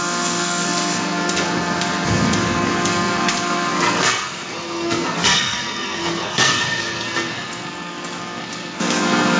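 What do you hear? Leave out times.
Automated closed-die forging line: a steady machinery hum with several held tones, broken by sharp metal impacts from forging hammer blows and clanking dies and billets, some coming in quick runs of three or four.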